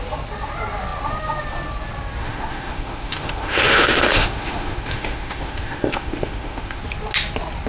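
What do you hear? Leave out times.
Wet biting and slurping of soft, ripe mango flesh in a few short bursts.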